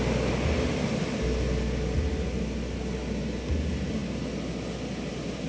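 Rough sea surf breaking and washing up the sand, with gusts of wind buffeting the microphone as an uneven deep rumble.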